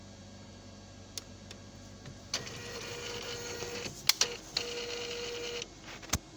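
Epson T60 inkjet printer's print-head carriage motor running for about three seconds with a steady whine, broken midway by a couple of sharp clicks, then a single loud clack about a second after it stops. The printer is moving its print head after the ink button is pressed.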